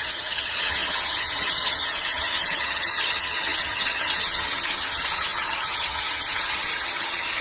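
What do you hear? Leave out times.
Blended tomato chutney sizzling in hot oil tempered with mustard seeds, urad dal and curry leaves in a kadai, a steady hiss.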